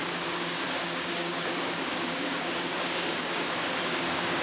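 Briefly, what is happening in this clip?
Kawasaki R211A subway train standing at the platform.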